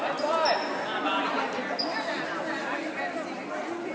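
Sneakers squeaking on a hardwood gym floor, a few short high squeaks in the first second and another about two seconds in, over voices and shouts from players and spectators echoing in the gym.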